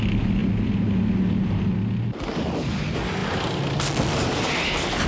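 Tank engine running steadily as the tank drives, then the tank's main gun fires with sharp reports about three and a half and four and a half seconds in.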